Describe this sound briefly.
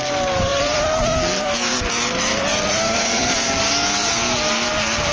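Drift cars sliding in tandem, their engines revving and tyres squealing, with the pitch dipping and climbing again several times. Mixed in is the steady whine of the FPV drone's motors carrying the camera.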